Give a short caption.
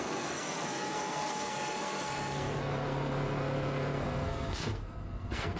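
Military helicopters running, rotor and turbine noise changing with each shot, at times heard from inside the cabin in flight.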